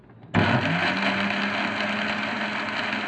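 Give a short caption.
Electric countertop blender running at full speed, its motor whirring as the blades churn berries and water into juice.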